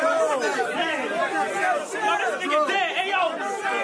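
Several men's voices talking and calling out over one another in a crowd reacting, with no clear lone speaker.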